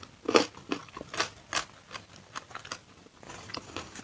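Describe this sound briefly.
Grilled chicken being torn apart by hand in an aluminium foil tray and eaten: many short, irregular crunches and clicks of tearing meat and crinkling foil, with chewing.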